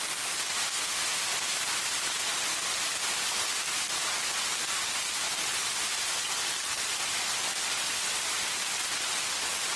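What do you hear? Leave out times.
Heavy rain falling steadily: a dense, even hiss with scattered sharp ticks.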